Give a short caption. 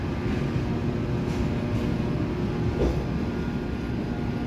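Passenger coaches rolling slowly past as a train pulls out: a steady rumble of wheels and running gear on the rails, with faint hums and a few scattered clicks.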